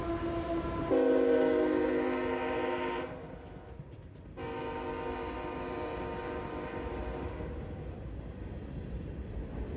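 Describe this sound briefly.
Freight locomotive's multi-note air horn sounding blasts for grade crossings.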